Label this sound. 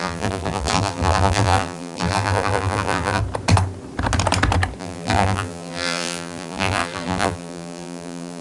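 computer keyboard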